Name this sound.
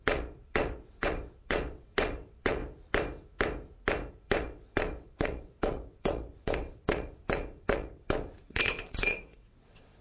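hammer on anvil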